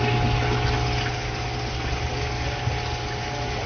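Aquaponics system's water pumps and circulating water: a steady mechanical hum over running water, unchanging throughout.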